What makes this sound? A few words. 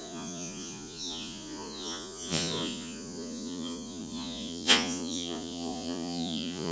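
bird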